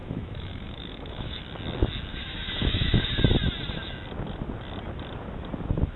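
Wind buffeting the camera's microphone, a steady rumble with uneven low thumps, strongest around the middle. A fainter higher sound swells and fades near the middle.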